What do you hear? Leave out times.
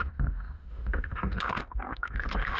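Scuba diver entering the sea from a boat.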